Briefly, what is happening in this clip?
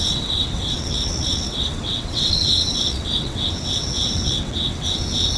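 Japanese autumn insects singing in chorus.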